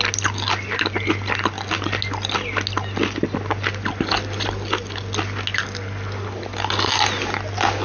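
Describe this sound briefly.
Biting into crunchy pan-fried vegetable dumplings and chewing them.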